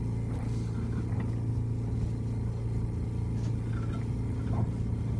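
Cabin noise of a Chikuho Electric Railway electric train pulling away from a station: a steady low drone from the motors and running gear, with a few faint clicks and rattles.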